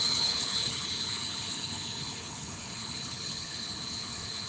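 E88 toy camera quadcopter's motors and propellers whining steadily as it flies, a high-pitched hum that grows a little quieter over the first couple of seconds and then holds.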